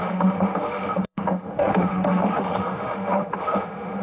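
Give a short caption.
Sewer inspection camera's push cable being fed down a 4-inch sewer line.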